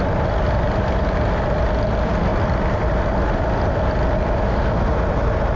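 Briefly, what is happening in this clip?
Steady running noise of a road vehicle driving at an even speed, engine and tyre noise without a break.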